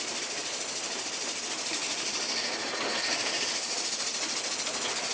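Wood lathe spinning a wooden bowl blank while 400-grit sandpaper is held lightly against the inside of the bowl: a steady, even hiss of hand sanding over the running lathe.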